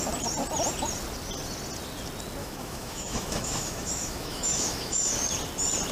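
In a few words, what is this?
chicken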